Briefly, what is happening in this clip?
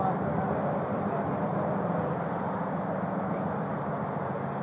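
Steady, loud din of indistinct voices and vehicle noise.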